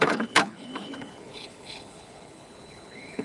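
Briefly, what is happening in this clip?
Electric motor and geared drivetrain of a 1/10-scale RC4WD Trail Finder 2 rock crawler whining as the throttle is worked, the pitch rising and falling.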